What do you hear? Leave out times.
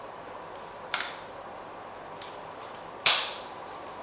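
Sharp metallic clicks and clacks of an AR-style carbine being handled and its parts worked, coming singly at irregular intervals.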